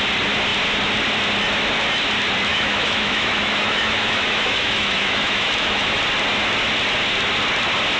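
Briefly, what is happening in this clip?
Railroad tamping machine running loud and steady at work on the track: an unmanned drone tamper's engine and tamping gear make one constant, dense din with a low steady hum underneath.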